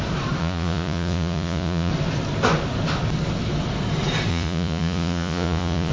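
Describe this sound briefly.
Carrot juice being wrung by hand out of a cloth bag of blended pulp, pouring and dribbling into a stainless steel pan, over a steady low hum, with a few short clicks.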